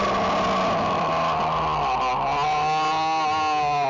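A very loud, distorted, long held vocal groan that slowly sinks in pitch and cuts off suddenly just after the end.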